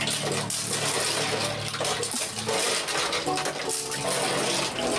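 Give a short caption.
Clams clattering and clinking against one another and the steel mesh of a colander as they are washed under a running tap, with water splashing into the sink.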